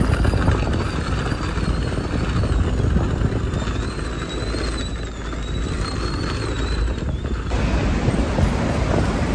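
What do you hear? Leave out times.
Wind gusting hard over the microphone on an exposed ridge, a loud, rough rushing noise at a reading of about 70 mph.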